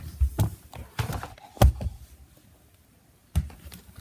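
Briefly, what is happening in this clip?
Close handling noise: irregular knocks, bumps and rustling as things are moved about right against the phone.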